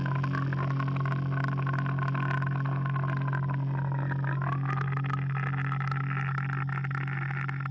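Loud, sustained distorted drone from a goregrind recording: a held low note with a wavering higher tone above it.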